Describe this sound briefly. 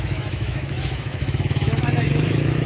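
An engine running close by with a fast, even pulse.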